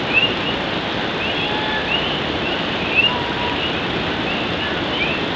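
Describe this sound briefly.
Steady heavy rain falling on an old tin roof, with a chorus of common coquí frogs calling over it in many short rising chirps.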